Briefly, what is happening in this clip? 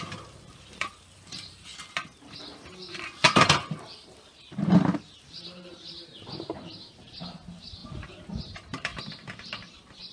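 Metal clattering of a hinged wire grill basket on a metal tray, with tongs and a fork scraping and clicking against the wires as the grilled kebabs are freed.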